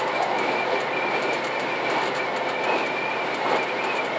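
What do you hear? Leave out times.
JR Shikoku 2000-series diesel express train running, heard from inside the car.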